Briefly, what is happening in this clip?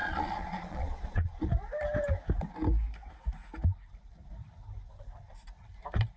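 Muffled, wavering screams heard underwater in a free diver's GoPro recording: short rising-and-falling cries early on.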